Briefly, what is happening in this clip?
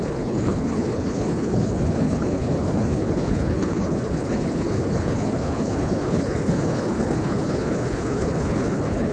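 Ocean surf washing in with wind buffeting the microphone: a steady, even rush of noise.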